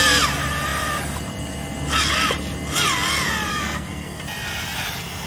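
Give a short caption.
Radio-controlled hydraulic excavator's electric pump motor whining, its pitch stepping and sliding and cutting out briefly as the boom and bucket are worked.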